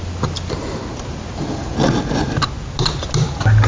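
Utility knife blade cutting through thick veg-tan leather on a cutting mat: faint scratching, a short scraping cut about two seconds in, then two sharp clicks. A steady low hum comes in near the end.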